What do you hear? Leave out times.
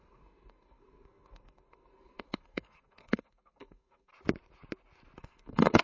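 Snowboard sliding over packed snow, heard through an action camera mounted on the board: a scraping hiss broken by sharp knocks and clicks.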